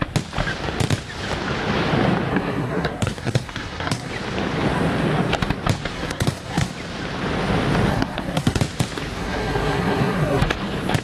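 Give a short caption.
Aerial fireworks display: a rapid, unbroken barrage of shell bursts, with sharp bangs packed close together over a continuous rumble.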